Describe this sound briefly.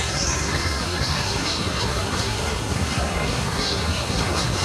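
Outdoor ambience of scattered bird chirps and calls over a steady low rumble.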